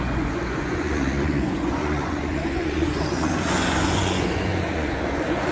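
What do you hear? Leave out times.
City street traffic: a steady low engine rumble from nearby road vehicles.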